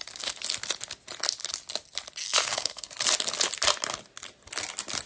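Foil-lined trading card pack (Topps Chrome hobby pack) torn open by hand: a dense, irregular run of crinkling and tearing, with a brief lull about three and a half seconds in.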